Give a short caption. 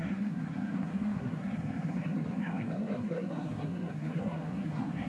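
A steady low engine drone, unchanged in level throughout, with people chatting faintly in the background.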